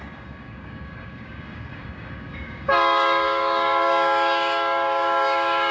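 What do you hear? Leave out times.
A BNSF freight train's diesel locomotives pass close by with a low rumble, sounding a multi-chime air horn.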